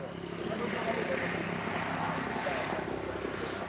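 A motor vehicle passing by: its engine noise swells about a second in and fades towards the end.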